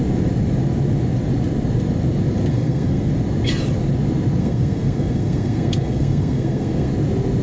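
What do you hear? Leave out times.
Steady cabin roar of an Airbus A330-200 in flight, engine and airflow noise heard inside the cabin, with a faint steady whine.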